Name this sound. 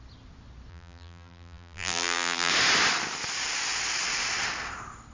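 rocket motor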